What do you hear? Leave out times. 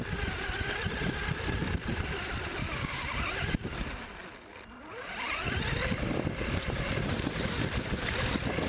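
FTX Enrage 1/10-scale RC buggy's motor whining up and down with the throttle, heard from a camera on the car, over a heavy rumble of wheels and wind.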